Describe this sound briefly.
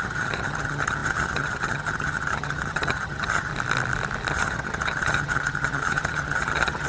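Bicycle riding over pavement as heard from a bike-mounted camera: steady road and tyre noise with continual fine rattling from the mount, over a constant high-pitched hum.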